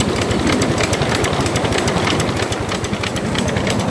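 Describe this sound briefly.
Miniature 7¼-inch gauge steam locomotive running along the track with the driver aboard.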